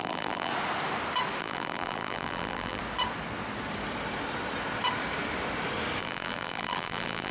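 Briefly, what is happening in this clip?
Pedestrian crossing push button's locator tone.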